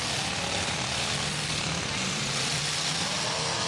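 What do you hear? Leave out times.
Engines of several six- and eight-cylinder demolition derby cars running together in a loud, steady drone.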